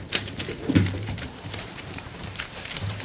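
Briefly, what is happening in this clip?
Seven-week-old Parson Russell Terrier puppies playing on a wooden floor: a rapid, irregular clicking and tapping of claws and toys on the boards.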